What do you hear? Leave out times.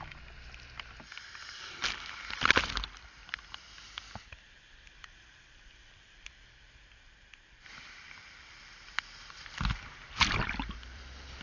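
Floodwater thrown up by double-decker buses driving through a flooded road, sloshing and splashing heavily over a camera at kerb level. It comes in several loud surges.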